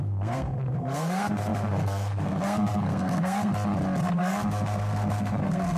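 Modified Mitsubishi Lancer Cedia's engine being revved while parked, through a loud aftermarket exhaust. It runs in repeated blips, each climbing from idle, holding briefly, then falling back.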